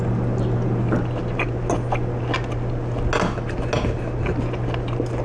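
Metal knife and fork clinking and scraping on a glass plate while cutting a grilled pork steak: a scatter of light clicks, with two sharper clinks about three and a half and four seconds in. A steady low hum runs underneath.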